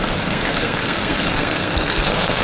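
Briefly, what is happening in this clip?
Whole trout frying in butter and soy sauce in a pan, a steady sizzle that grows louder.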